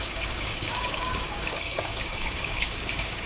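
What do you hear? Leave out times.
Water running and trickling steadily into a kitchen sink as soaked sago pearls are drained, with a few faint clicks.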